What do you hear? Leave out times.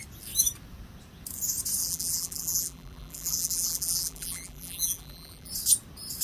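Anna's hummingbird singing.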